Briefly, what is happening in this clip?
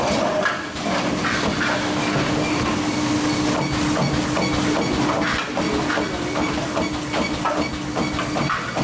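Loud, steady factory-floor machinery noise from radiator seam welding machines: dense crackling and hiss under a steady high whine.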